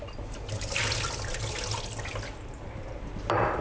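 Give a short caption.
Battered tilapia fillets deep-frying in hot oil in a frying pan, a loud sizzling crackle.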